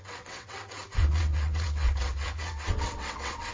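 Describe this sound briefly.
Hacksaw cutting a thin metal sheet with rapid, even strokes.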